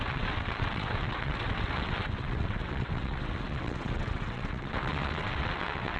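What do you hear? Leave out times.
Loud, steady rush of wind and road noise from a car driving at speed, with air buffeting the microphone at the side window.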